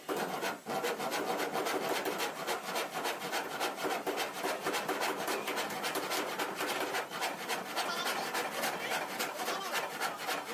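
A handsaw cutting through a wall board in quick, steady back-and-forth strokes, each stroke a dry rasp.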